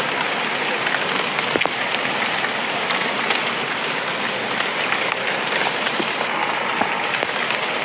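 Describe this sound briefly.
Steady rain falling on grass and leaves, an even hiss with scattered sharp taps of drops.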